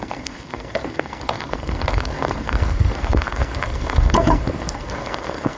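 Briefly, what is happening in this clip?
Steady rain falling, with many scattered sharp drop hits and a few louder knocks here and there.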